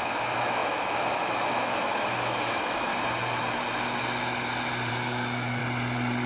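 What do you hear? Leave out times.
Twin-turboprop airliner's engines running steadily at low power.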